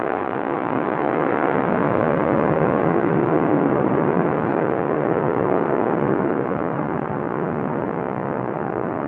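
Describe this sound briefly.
McDonnell Douglas MD-83's two rear-mounted Pratt & Whitney JT8D turbofans at takeoff thrust, a loud, steady jet rumble heard from the ground as the aircraft climbs out.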